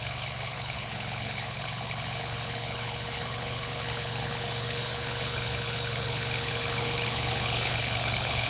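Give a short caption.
Small gasoline engine of an AGT LRT23 mini tracked skid steer loader running steadily.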